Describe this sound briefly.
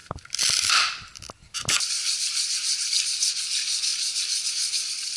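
Hand work on a resin-cast wooden block: short irregular scraping and cutting strokes of a utility knife on the resin and mould.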